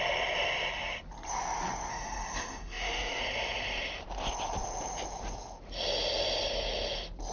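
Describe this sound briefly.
A firefighter breathing through an SCBA face mask.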